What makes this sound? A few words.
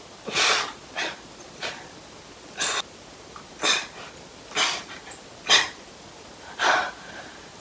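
breathing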